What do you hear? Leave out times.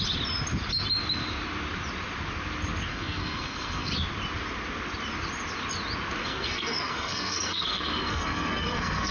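Small songbirds calling around a bird table, with many short high chirps and twitters scattered throughout, over a steady low background rumble.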